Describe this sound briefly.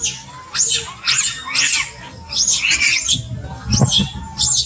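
Small animal calls: many quick, high-pitched chirps and squeaks in a row.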